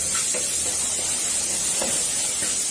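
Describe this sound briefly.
Goat meat stir-frying in a hot steel wok: a steady, loud sizzling hiss, with a metal spatula scraping and turning the meat now and then.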